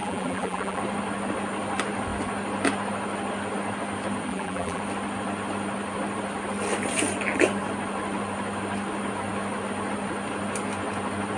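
Steady background hum and hiss, with a few short wet clicks of watermelon being bitten and chewed, bunched together just past the middle.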